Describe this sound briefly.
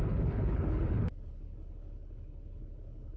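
Steady road and engine rumble heard inside a moving car's cabin.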